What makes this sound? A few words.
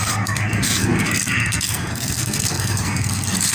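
corn husk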